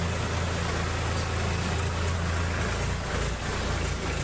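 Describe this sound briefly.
Farm tractor's diesel engine running steadily under load as it crawls over a rocky streambed, with knocks and rattles from the rough ground.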